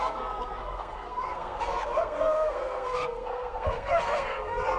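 A large flock of breeder chickens, hens and roosters together, clucking and calling over one another, with several longer held calls among the chatter.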